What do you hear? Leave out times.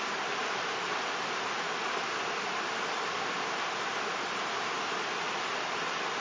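Shallow river rushing over rocks and cobbles in a riffle: a steady, even hiss of running water.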